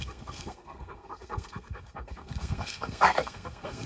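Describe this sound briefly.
Dog panting hard and fast, out of breath after a long run.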